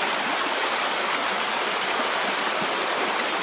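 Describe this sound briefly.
Small freestone creek running over rocks in a riffle: a steady, even rush of flowing water.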